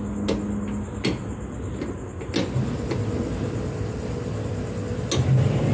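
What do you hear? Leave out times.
Toggle switches on a boat's stainless-steel dashboard being flipped on one at a time.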